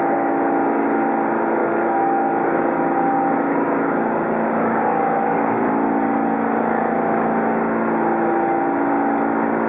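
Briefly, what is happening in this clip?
R46 subway train standing at an underground station platform, its onboard equipment giving a steady hum with several held tones that switch on and off.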